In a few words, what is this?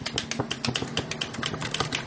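clicking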